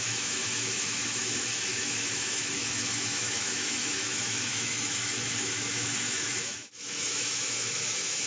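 Sawmill machinery running steadily, a continuous hiss over a low hum, while no cut is being made. The sound drops out abruptly for a split second about six and a half seconds in, then carries on.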